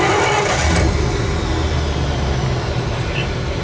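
1953 Pontiac Chieftain's engine running steadily at low revs, heard from inside the cabin, picking up a little about a second in as the car is put under load.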